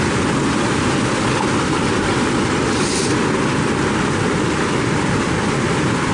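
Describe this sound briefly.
Steady rush of a brook's water pouring over rocks and small falls.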